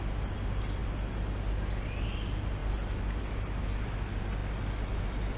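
Computer keyboard typing and mouse clicks, scattered and irregular, over a steady low hum.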